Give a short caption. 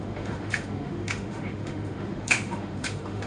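Crunchy chewing of a crisp slice of unripe green mango, close to a clip-on microphone: irregular sharp crunches over a steady low hum.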